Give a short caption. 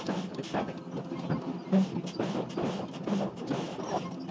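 Factory metalworking machinery running with a steady hum, overlaid with many irregular metallic clanks and knocks.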